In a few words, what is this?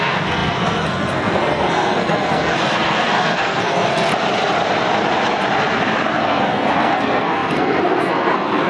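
jet aircraft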